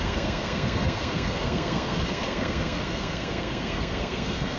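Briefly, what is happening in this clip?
Surf breaking on a sandy beach: a steady rushing noise with a strong low rumble.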